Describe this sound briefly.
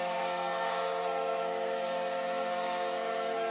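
Cruise ship's horn sounding one long, steady blast of several tones at once, the signal that the ship is leaving port.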